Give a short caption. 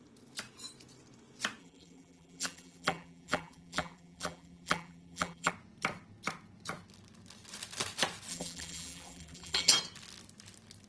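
Kitchen knife chopping vegetables on a wooden cutting board.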